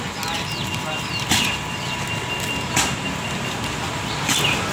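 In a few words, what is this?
chick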